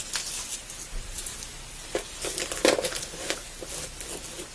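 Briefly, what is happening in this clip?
Fabric and knee-pad material being handled and turned over: soft rustles and scattered light taps.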